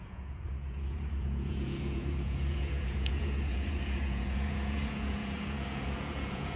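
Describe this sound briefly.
A motor vehicle's engine going past.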